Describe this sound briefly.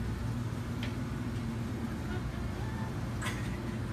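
Steady low mechanical hum in a steel below-deck ship compartment, with scattered knocks and bumps of people moving about.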